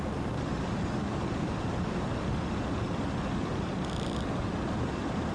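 Steady hum and hiss of an auditorium's air conditioning, with a brief faint high buzz about four seconds in.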